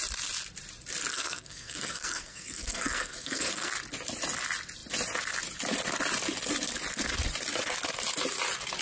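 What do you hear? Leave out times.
Dry soap curls being crushed and crumbled by hand, breaking into flakes with a crisp crackling and crunching.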